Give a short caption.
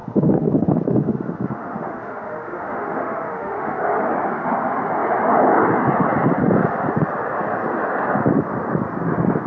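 An Avro Vulcan bomber's four Rolls-Royce Olympus turbojets as it flies past.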